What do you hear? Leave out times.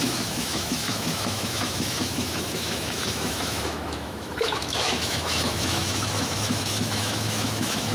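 2000-grit sandpaper on a hand sanding block wet-sanding a plastic headlight lens: steady wet rubbing strokes, with a few short clicks.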